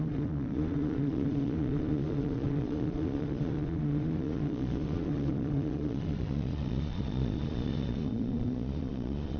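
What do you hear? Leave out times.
Propeller and motor of an F3A Explorer radio-controlled aerobatic model airplane in flight, heard from a camera on its nose: a steady drone with wind rushing over the microphone.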